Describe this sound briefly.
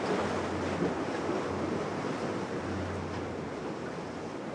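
Steady rush of wind and sea surf, with wind buffeting the microphone.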